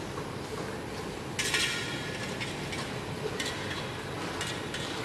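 Steady low rumble of a large hard-walled hall, with a few light clicks about once a second and a brighter metallic clink about one and a half seconds in, from fencers sparring with steel swords and bucklers.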